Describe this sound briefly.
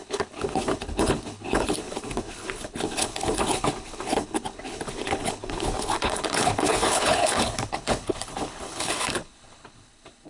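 Action figure packaging being opened by hand: the cardboard window box and its clear plastic tray rustle, crinkle, scrape and tap in irregular bursts.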